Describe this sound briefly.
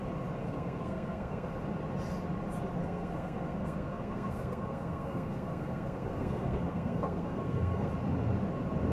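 Inside a Keihan Main Line train running at speed: a steady rumble of wheels on rail with a constant hum and a few faint clicks.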